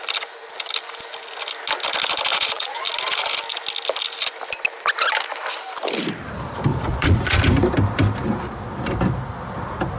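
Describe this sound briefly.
Small metallic clicks and rattles of hand tools working the bolts on a power liftgate motor bracket.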